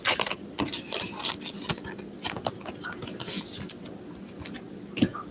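Trading cards and a clear plastic card sleeve being handled. Small clicks and rustles come quickly in the first second or so, then only scattered light ticks.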